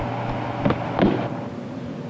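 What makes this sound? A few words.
hammer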